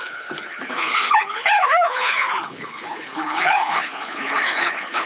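Several dogs yipping, whining and barking at once, their overlapping calls rising and falling in pitch.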